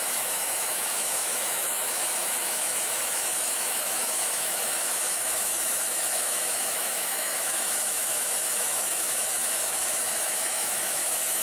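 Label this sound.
hair dryer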